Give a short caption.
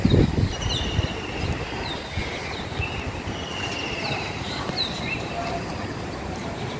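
Birds calling in short trilled phrases and quick falling notes.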